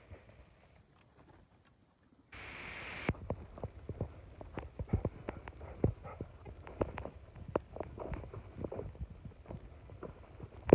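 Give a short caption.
Footsteps crunching irregularly through dry leaves, twigs and mud.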